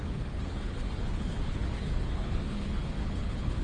安祥公園, Da’an Dist., Taipei City - in the Park
in the Park, Bird calls, Raindrop sound, Thunder, Thunderstorm coming to an end